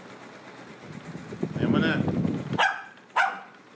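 Lhasa Apso, a small dog, giving two short, sharp barks about half a second apart near the end.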